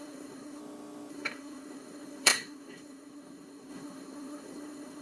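Two small clicks about a second apart, the second louder, from makeup being handled as eyeshadow is picked up, over a faint steady hum.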